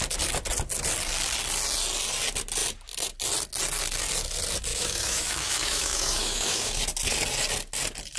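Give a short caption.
Velcro strips being ripped apart by hand, one strip after another: a continuous tearing rip broken by short pauses between pulls.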